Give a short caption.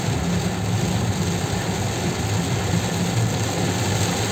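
Heavy rain hitting a moving car's roof and windscreen, heard from inside the cabin, over the steady low hum of the engine and tyres on the wet road.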